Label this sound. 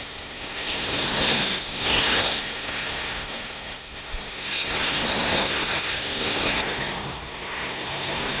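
snake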